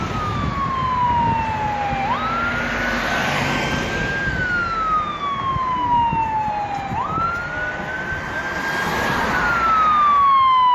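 Emergency vehicle siren in a slow wail. Each cycle is a quick rise, a short hold and a long falling glide, repeating about every five seconds, and the siren grows louder near the end as the responding units approach.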